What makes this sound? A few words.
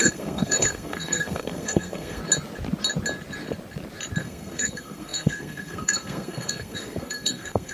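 horse bells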